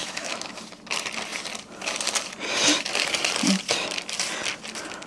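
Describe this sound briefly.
Baking paper rustling and crinkling in irregular bursts as it is lifted and peeled away while soft dough is rolled up on it; the dough is sticking to the unoiled paper.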